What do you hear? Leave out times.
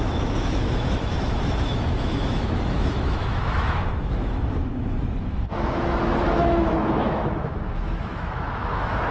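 Steady rumble of engine and tyre noise from a car driving along a road.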